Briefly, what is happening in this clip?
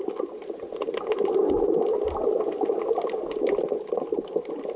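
Muffled underwater noise as heard by a camera in the sea: a steady watery wash with scattered faint clicks and sudden low thumps.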